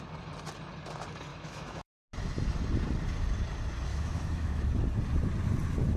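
Footsteps crunching through snow, then, after a short break, a heavy truck's engine running loud and low under load as the truck works through deep mud.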